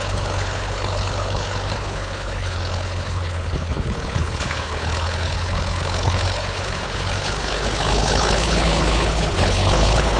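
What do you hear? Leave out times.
John Deere 6330 tractor engine running steadily while pulling a field cultivator through the soil, with scattered rattles and clatter from the implement.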